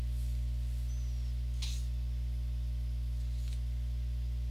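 A steady low electrical hum, like mains hum, with a faint click about two seconds in.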